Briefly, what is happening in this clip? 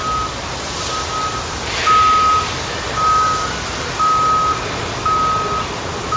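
Vehicle reversing alarm beeping steadily.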